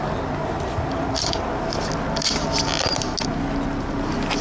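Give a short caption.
Cats meowing.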